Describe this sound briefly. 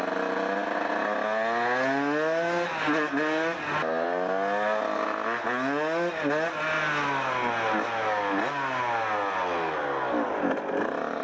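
1994 Kawasaki KX 125 single-cylinder two-stroke dirt bike engine under way, revving up and shifting, its pitch climbing and dropping again and again.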